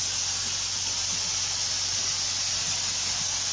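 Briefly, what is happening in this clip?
Air-fed gravity-cup paint spray gun hissing steadily as it sprays a panel.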